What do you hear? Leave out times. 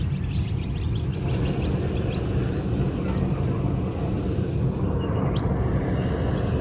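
Outdoor rural ambience: a steady low rumble.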